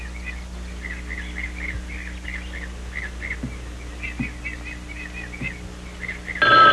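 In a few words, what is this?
telephone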